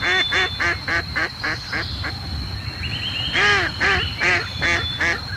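Flock of white domestic geese honking in short, rapid, repeated calls, about three or four a second, with a louder burst of calls past the middle.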